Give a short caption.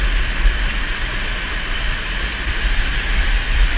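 Steady rush of falling water from a nearby canyon waterfall.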